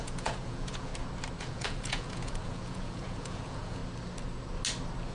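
Small screwdriver backing a screw out of a laptop's plastic bottom case: scattered light clicks and ticks of tool and screw on plastic, with one sharper click about four and a half seconds in, over a steady low hum.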